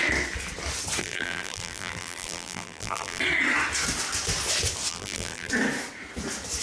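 French bulldogs at play, giving short whimpering yips and grunts, four in all, with scrabbling and scuffling on a hard floor between them.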